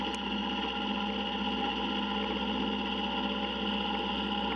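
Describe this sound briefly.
Vertical milling machine running steadily.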